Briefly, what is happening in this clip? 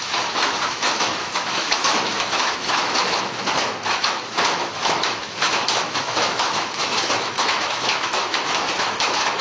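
Large hailstones, some the size of baseballs, pounding on a vehicle and the ground in a dense, continuous clatter of hard knocks.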